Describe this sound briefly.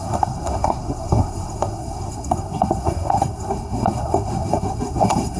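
A cloth scrubbing and rubbing at spilled paint in car floor carpet.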